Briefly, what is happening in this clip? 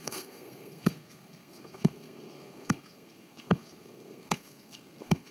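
A hand tool chopping down into packed snow and the ground beneath it.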